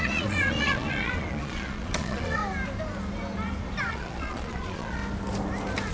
Nangang Park, Taipei - Kindergarten field trip
Kindergarten field trip, Rode NT4+Zoom H4n
6 March 2012, ~14:00